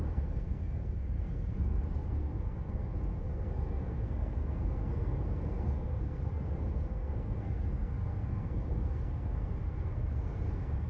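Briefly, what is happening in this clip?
Steady low rumble of a car driving at highway speed, heard from inside the cabin: tyre, road and engine noise.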